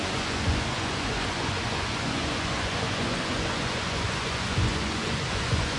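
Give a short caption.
Steady rushing of a nearby waterfall, an even hiss with no breaks.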